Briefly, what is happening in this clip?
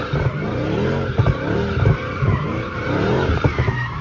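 A car's engine revving up and down over and over while its tyres squeal in a burnout or donuts, heard from inside a car.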